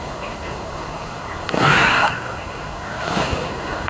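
Mostly quiet woods with one faint, harsh animal call about two seconds in. Near the end come two sharp clicks in quick succession.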